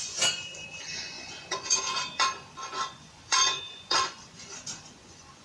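Metal barbecue grill leg tubes and parts clinking and knocking against each other as they are fitted together: several sharp metallic clinks with a short ring, the loudest about three seconds in.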